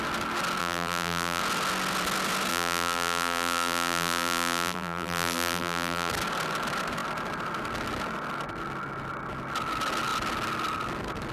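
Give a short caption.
A vehicle's engine running under way while wind rushes over the microphone, the engine note stepping up and down in pitch as the speed changes, with a steady high whine throughout.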